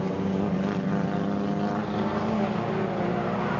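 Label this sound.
drift car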